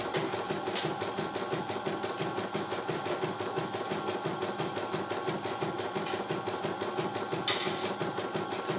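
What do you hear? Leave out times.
CNY E900 computerized embroidery machine stitching a design, its needle running in a fast, steady rhythm.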